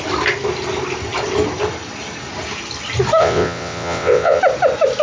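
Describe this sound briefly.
Water trickling and lightly splashing in a bathroom sink while a Labrador puppy is bathed, with a few faint knocks.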